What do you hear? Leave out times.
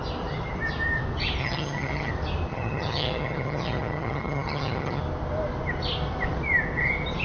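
Several small birds chirping and calling in short, quick notes throughout, over a steady low background rumble.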